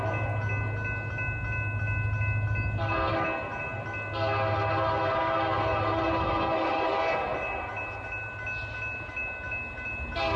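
Diesel locomotive air horn sounding long blasts for the grade crossing: one ends as the sound begins, a second runs from about two and a half seconds in to about seven, growing louder partway through, and a third starts near the end. A crossing signal bell rings steadily underneath.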